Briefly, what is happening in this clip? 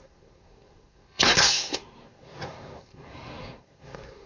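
Brad nailer firing, driving nails through a glued MDF strip into an MDF panel.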